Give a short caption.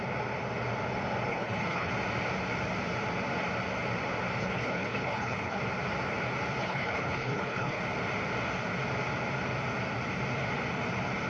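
F/A-18 Super Hornet jet engines running at full power, heard from inside the cockpit as a steady, dense rush.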